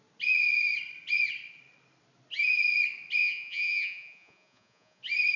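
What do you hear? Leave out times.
A whistle blown in Morse code.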